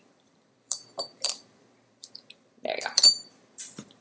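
Small glass clinks and clicks from a glass eyedropper and a small spray bottle being handled: a few light taps about half a second in, then a louder clink with a short ring about two and a half seconds in.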